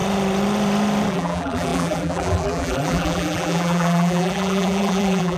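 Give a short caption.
Demolition derby car's engine, heard close up through its open exhaust stacks poking up through the hood, revving hard and falling back again and again in long rising and falling sweeps as the car accelerates and reverses.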